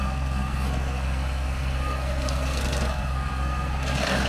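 Kubota L3800HST compact tractor's three-cylinder diesel engine running steadily, with a thin high whine that comes and goes. About four seconds in there is a short burst of crackling as the loader-mounted Lane Shark cutter reaches the brush.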